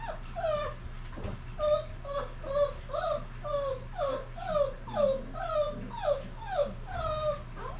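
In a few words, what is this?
puppy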